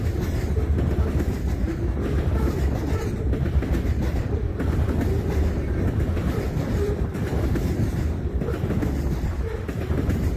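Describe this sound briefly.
Tank cars of a freight oil train rolling past: a loud, steady rumble of steel wheels on rail with repeated clickety-clack of the wheels over the track.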